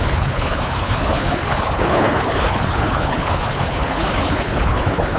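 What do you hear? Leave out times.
A large bulk carrier passing under way: a steady low rumble with the wash of its bow wave, and wind on the microphone.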